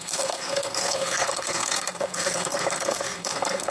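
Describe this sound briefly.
Small hard objects being handled.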